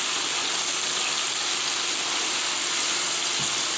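Butter, oil and white-wine sauce sizzling steadily in a frying pan around a cod fillet, with a faint knock about three and a half seconds in.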